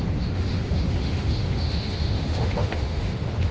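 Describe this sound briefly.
Shallow mountain stream running over rocks: a steady rushing with a low rumble.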